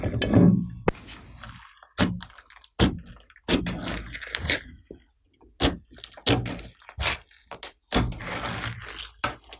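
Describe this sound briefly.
Glossy slime mixed with sequins and glitter being squeezed, stretched and folded by hand, making irregular sticky clicks and pops with some louder snaps.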